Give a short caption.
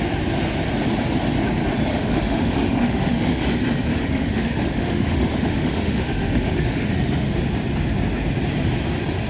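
Freight train's tank cars and covered hopper cars rolling past at a steady speed, steel wheels running on the rails.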